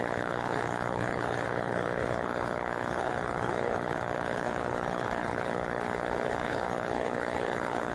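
Steady hiss and electrical hum with no change: the noise floor of a wireless security camera's audio feed taped on VHS.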